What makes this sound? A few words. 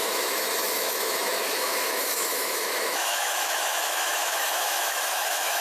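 frying food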